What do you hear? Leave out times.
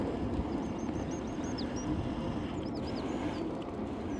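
Wind on an unshielded microphone and tyre rumble from a bicycle freewheeling downhill, a steady noise.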